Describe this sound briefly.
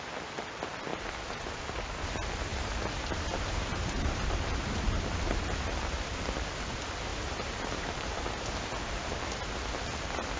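Steady rainfall.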